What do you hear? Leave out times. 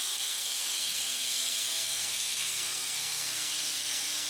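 Electric angle grinder running with its disc grinding through the steel pin head on a Porsche 996 window regulator: a loud, steady, hissing grind.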